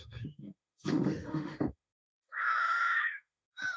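A man laughing and making short wordless vocal sounds close to the microphone, the loudest burst about a second in.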